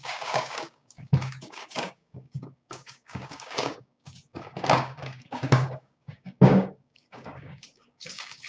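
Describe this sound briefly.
Crinkling and rustling of foil trading-card packs and box cardboard as a box of Upper Deck SP Authentic hockey cards is unpacked and a pack torn open, in irregular bursts with a few soft knocks.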